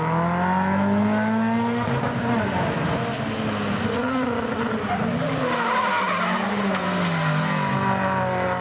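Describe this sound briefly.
Renault Clio rally car's engine revving hard.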